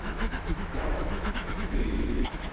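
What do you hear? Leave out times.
A man's voice in sound-poetry performance: rapid, heavy panting breaths broken by rough, rasping vocal stretches.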